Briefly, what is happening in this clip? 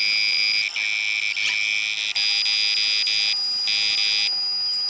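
Bench metal lathe turning the outside of a Peugeot 103 cylinder head, played sped up, so the motor and cutting sound comes through as a high-pitched whine with steady tones.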